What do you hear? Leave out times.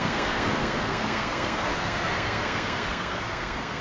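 Sea surf breaking and washing over a rocky shore: a steady rush of waves that swells now and then.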